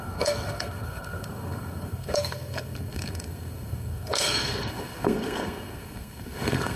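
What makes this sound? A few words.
metal clink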